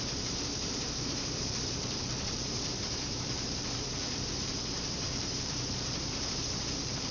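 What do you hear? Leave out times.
Claas Matador Standard combine harvester running steadily under load while cutting and threshing triticale, heard from the open driver's platform: its engine and threshing machinery make one loud, even, unbroken sound.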